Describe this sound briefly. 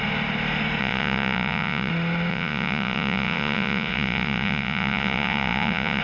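SK Lite modified race car's engine at racing speed, heard from inside the cockpit over a steady rush of noise.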